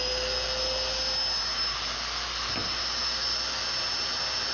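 Festool Domino joiner motor running with a steady high whine while cutting mortises for floating tenons in walnut, with one brief tap about three seconds in.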